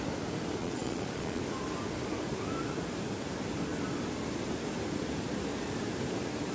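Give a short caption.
Steady rush of falling water from a waterfall and a small cascade pouring over rocks.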